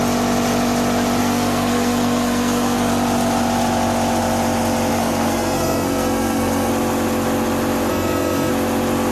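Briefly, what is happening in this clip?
A wheat thresher runs with a steady pitched hum, powered by belt from the side pulley of an Al-Ghazi diesel tractor.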